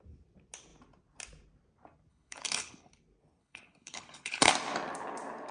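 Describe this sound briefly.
Glass marbles clicking against each other and against a plastic toy excavator bucket as they are scooped up by hand.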